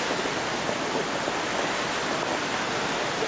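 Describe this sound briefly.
Wind buffeting the microphone on a ferry's open upper deck, a steady rushing noise that swells and eases in gusts.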